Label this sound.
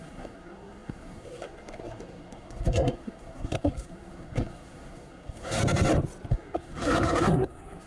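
cordless drill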